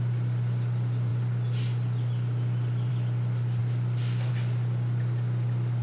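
A steady low hum, with a felt-tip marker scratching briefly across paper twice, about two seconds in and again just after four seconds, as dashed lines are drawn.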